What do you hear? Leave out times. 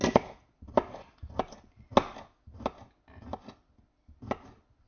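Kitchen knife chopping on a wooden cutting board: a few scattered knocks first.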